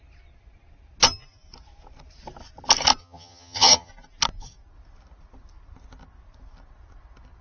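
Air rifle shot, a single sharp crack about a second in, followed by a quick run of sharp metallic clicks and knocks around three to four and a half seconds in.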